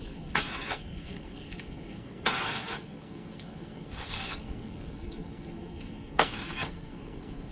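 Electric arc welder tack-welding the exhaust pipe in place: four short bursts of arc noise, each about half a second long, spaced a second or two apart.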